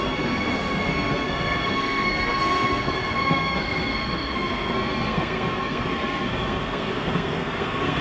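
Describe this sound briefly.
A train running by, its rumble growing louder.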